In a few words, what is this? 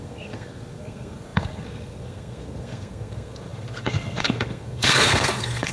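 basketball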